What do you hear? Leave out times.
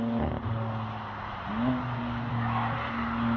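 Two BMW saloons' engines passing through a corner on the track.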